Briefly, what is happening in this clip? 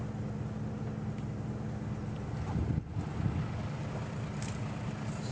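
Tow truck's engine idling steadily.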